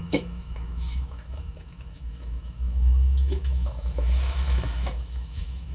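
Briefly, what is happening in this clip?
Close-up chewing of crunchy food, with scattered small clicks of fingertips picking sesame seeds off a desk.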